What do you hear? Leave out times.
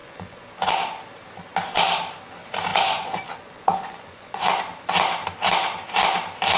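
Kitchen knife chopping garlic cloves on a plastic cutting board.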